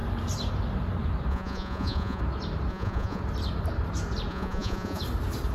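Small birds chirping: short, high, falling notes repeating about twice a second over steady low outdoor background noise.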